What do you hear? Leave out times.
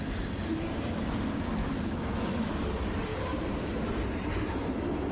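Freight cars of a long CSX manifest train rolling past: a steady, loud rumble and clatter of steel wheels on the rails, with a few sharper clanks along the way.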